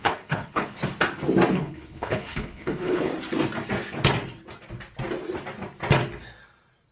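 Fists banging hard and fast on a table in a tantrum, many irregular bangs, several a second, mixed with strained shouting, stopping near the end.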